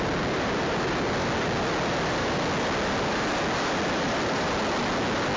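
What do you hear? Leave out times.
Loud, steady rushing of air and the twin 90 mm electric ducted fans of a large foam radio-controlled jet in flight, picked up by a camera on the jet's nose, so the wind beats on the microphone.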